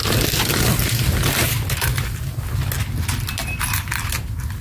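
Rustling and crinkling of a greenhouse's plastic cover and mesh netting being pushed aside, loudest in the first second and a half, followed by scattered light clicks and knocks.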